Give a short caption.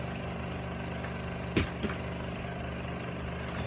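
Metal frame of a Gladking telescopic makeup chair knocking and clicking as it is unfolded.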